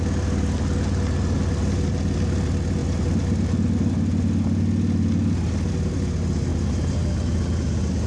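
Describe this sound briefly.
Car engine running steadily under way, with wind and road noise rushing over the open top.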